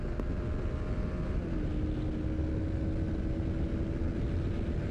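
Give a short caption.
TVS Apache RR 310's single-cylinder engine running at steady highway cruising speed, its drone holding one pitch with a few small shifts, under heavy wind and road noise.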